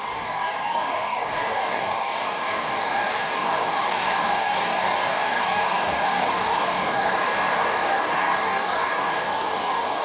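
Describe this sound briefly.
Portland leaf blower running steadily, blowing water off a car's paint: a rush of air with a thin, steady high whine.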